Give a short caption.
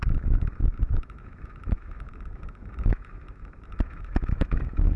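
Mountain bike going fast down a rough dirt trail: the camera picks up irregular knocks and rattles from the bike jolting over the ground, over a steady hiss.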